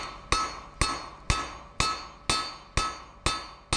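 Hand hammer striking a red-hot 12 mm square steel bar on an anvil, about two even blows a second, each with a short metallic ring: drawing out a chisel taper.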